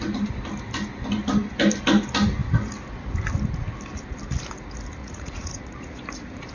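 A hand squishing raw chicken pieces with curd and spice powders in a bowl, mixing the marinade: irregular wet squelches and clicks, busiest about one to two seconds in and fainter toward the end.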